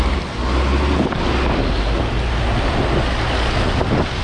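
Passenger express boat underway: its engine running with a steady low rumble, mixed with wind buffeting the microphone and water rushing past the hull.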